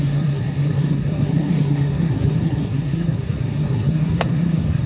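Steady low engine hum, like a motor vehicle idling or running nearby, with a single brief high chirp about four seconds in.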